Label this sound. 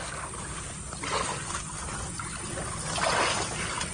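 water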